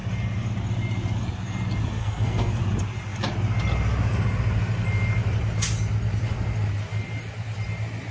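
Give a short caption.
Heavy diesel earthmoving machinery running steadily under load, with a few sharp metallic clanks.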